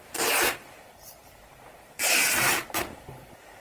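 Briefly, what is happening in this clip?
White cotton cloth torn by hand.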